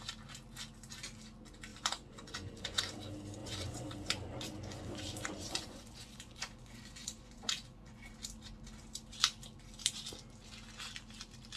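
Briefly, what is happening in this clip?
Pleated paper baking cup being peeled and torn away from a baked custard tart: soft, irregular crinkling and tearing of the paper with scattered small crackles.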